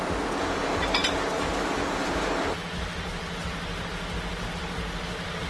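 Vehicle engines running steadily over a rumbling road-side noise. About three seconds in, the sound cuts to a quieter, steady low engine hum.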